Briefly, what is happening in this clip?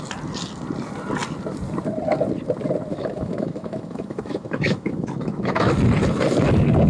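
Longboard wheels rolling over wet pavement.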